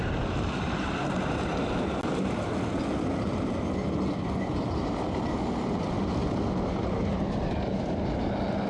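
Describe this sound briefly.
Semi truck hauling a strip-till toolbar on a trailer, its diesel engine running steadily and its tyres rolling over gravel as it drives past and pulls away.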